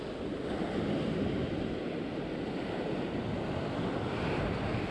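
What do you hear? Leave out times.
Ocean surf breaking and washing up a sandy beach, with wind buffeting the microphone.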